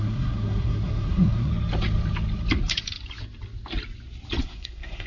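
Boat motor running at low speed with a steady hum, stopping about two and a half seconds in. A few scattered clicks and knocks follow.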